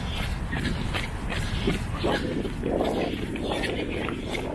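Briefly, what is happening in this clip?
A runner's heavy panting breath and repeated footfalls on a paved path, steady throughout, over a low wind rumble on the microphone.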